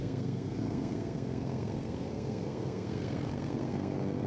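Motorcycle engines running in a steady drone.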